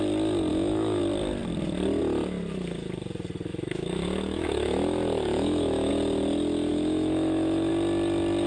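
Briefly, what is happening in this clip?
A 110cc single-cylinder four-stroke pit bike engine running hard under load along a dirt trail.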